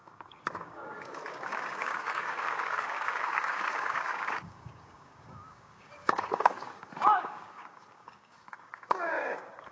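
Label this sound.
tennis ball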